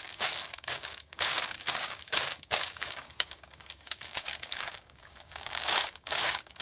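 Paper rustling and crinkling in a string of short scrubbing strokes as a distress ink pad is swiped across the crinkled pages of a composition notebook, with a brief lull about four and a half seconds in.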